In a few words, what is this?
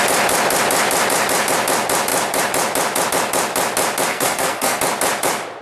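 rifle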